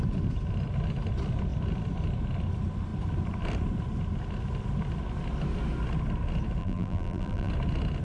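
Steady low rumble of riding a motorbike through city street traffic, with wind buffeting the microphone.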